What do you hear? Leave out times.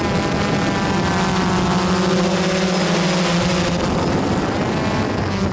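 Electric motors and propellers of a small remote-controlled multirotor drone, heard from its own onboard camera.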